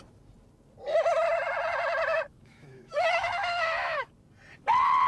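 Young goat kid bleating three times inside a car: loud, quavering calls, each shorter than the last.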